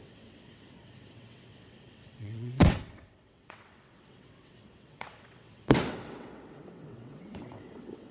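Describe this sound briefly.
A Red Palm number 500 aerial firework going off.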